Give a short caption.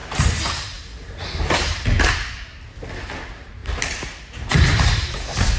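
Karate kata: about half a dozen sharp snaps and thuds at uneven intervals, the cotton gi snapping with each strike and bare feet landing on the mat.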